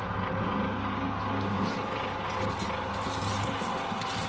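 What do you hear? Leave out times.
A twin-shaft shredder's cutter discs turn and grind with a steady motor whine and rapid ratcheting clicks.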